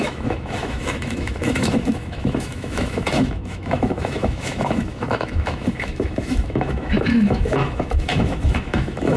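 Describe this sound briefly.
Irregular clicks, taps and rustles of a tarot deck and its box being handled as a fresh deck is taken out.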